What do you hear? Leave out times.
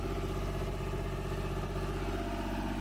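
John Deere tractor diesel engine running hard as the tractor is held up on its rear wheels in a wheelie.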